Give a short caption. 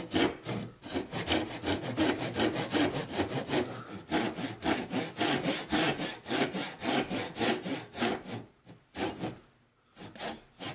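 Japanese pull saw cutting through small wooden blocks by hand.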